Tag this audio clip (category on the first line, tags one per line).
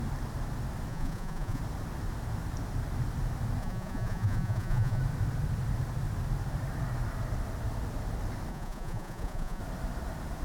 Soundscapes > Nature
nature
alice-holt-forest
Dendrophone
artistic-intervention
phenological-recording
soundscape
natural-soundscape
raspberry-pi
sound-installation
weather-data
field-recording
data-to-sound
modified-soundscape